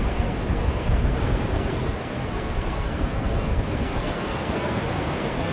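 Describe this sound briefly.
Sea waves washing onto a rocky shore.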